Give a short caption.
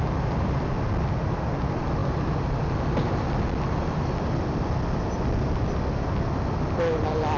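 Motorbike riding through dense traffic: a steady low rumble of wind on the microphone over the engine and surrounding road traffic. A few short stretches of muffled voice-like sound cut in along the way.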